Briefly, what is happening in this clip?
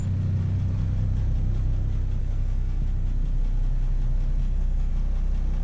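International DT466 inline-six diesel in a 1986 International S1800 school bus idling steadily, still warming up after a cold start at about 35 degrees, heard from inside the passenger cabin.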